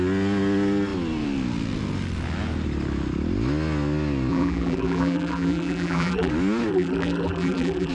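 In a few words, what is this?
dirt bike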